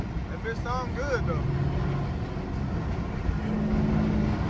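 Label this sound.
car engine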